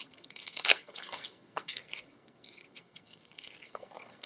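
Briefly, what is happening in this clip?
Small scissors cutting a sheet of paper: short irregular runs of snips with pauses between the cuts.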